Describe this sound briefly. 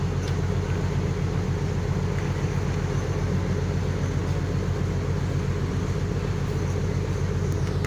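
Steady low drone of a ferry's diesel engines running while docked.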